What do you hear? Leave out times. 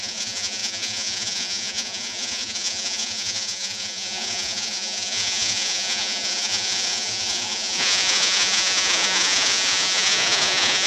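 Top Fuel dragsters' supercharged nitromethane V8 engines running at the starting line.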